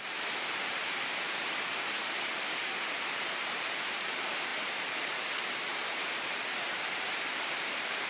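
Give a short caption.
Torrential rain and floodwater rushing down a street.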